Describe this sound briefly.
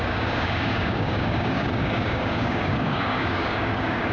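Boeing 777-300ER's GE90 turbofan engines running as the airliner rolls on the runway, a steady dense jet rumble.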